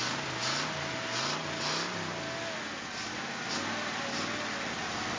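Ford 460 big-block V8 in a 1979 F-150 running just after its first start since an engine fire, its speed rising and falling in a quick, even rhythm about every two-thirds of a second, then settling lower about halfway through. It runs rough, not yet sounding like all eight cylinders are firing, as the owner hears it.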